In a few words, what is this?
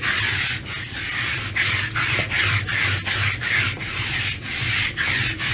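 rubbing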